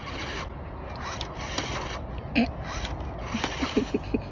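Small electric RC rock crawler's motor and gears grinding as it climbs over a garden hose, its tyres scrabbling on gravel. There is a thump about halfway through and a quick run of clicks near the end.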